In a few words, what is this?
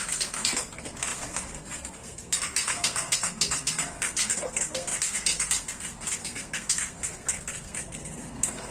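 spray can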